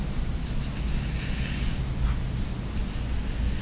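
Thick-toothed scraping comb dragged through wet hair over the scalp, a faint repeated scratching.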